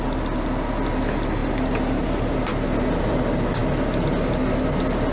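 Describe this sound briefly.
Steady mechanical whirring of the motorhome's electric bedroom slide-out motor as the slide extends.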